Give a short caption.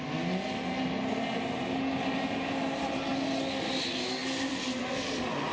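Two drift cars, one a Nissan Silvia S15, revving hard in a tandem drift, engine pitch repeatedly rising and falling with throttle stabs and gear changes over tyre squeal.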